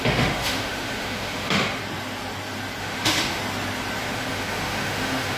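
Three sharp clacks of cookware being handled on the hob, a pan or utensil knocking, about a second and a half apart, over a steady kitchen hum with a faint high tone.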